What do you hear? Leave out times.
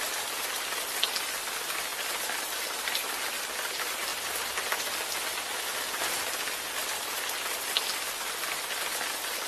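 Steady rain falling on a hard surface: an even hiss with scattered sharper drop ticks.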